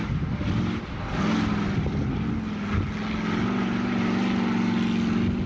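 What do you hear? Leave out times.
Lifted mud trucks' engines running hard.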